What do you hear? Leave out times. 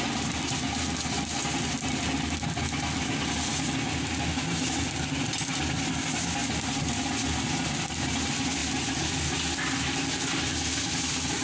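A steady, low, engine-like mechanical drone, unbroken throughout.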